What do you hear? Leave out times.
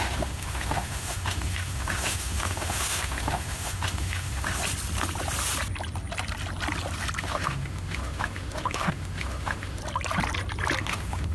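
Shallow ditch water sloshing and trickling in irregular splashes as a person wades and works at the water's edge.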